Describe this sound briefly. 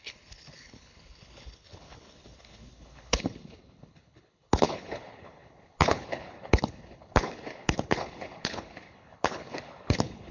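Kajagu Horus 25-shot, 20 mm firework battery (cake).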